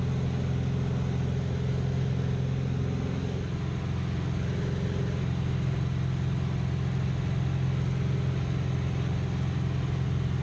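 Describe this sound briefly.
Aerobatic biplane's piston engine and propeller droning steadily as heard inside the cockpit.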